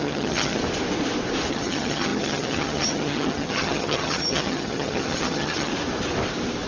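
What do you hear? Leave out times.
Union Pacific passenger train passing at speed.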